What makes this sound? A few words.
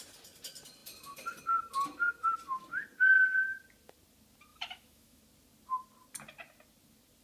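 cockatiel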